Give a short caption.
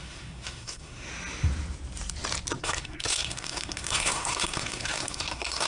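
A foil trading-card pack, a 2020 Panini Contenders Football hobby pack, being torn open and its wrapper crinkled by gloved hands: faint, irregular crackles and short rips.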